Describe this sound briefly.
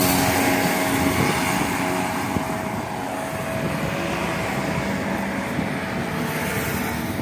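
Street traffic heard from a moving rider: small motorbike and car engines running close by over a steady rush of road noise, with no single event standing out.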